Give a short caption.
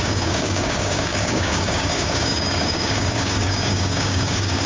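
Automatic box collector on a carton conveyor line running steadily: belts and rollers rattling with a dense stream of rapid clicks as flat cartons feed through, over a steady motor hum and a faint high whine.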